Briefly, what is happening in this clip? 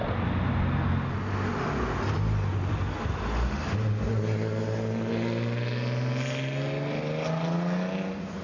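Car engines revving hard as several cars accelerate one after another, each pitch climbing, dropping at a gear change and climbing again as the car passes.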